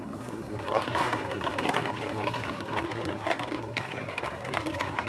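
Electric spiral dough mixer running with a steady motor hum as its hook works bread dough in the steel bowl, with a few light clicks about three and a half seconds in.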